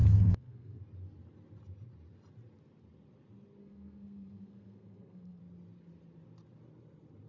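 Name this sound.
rumble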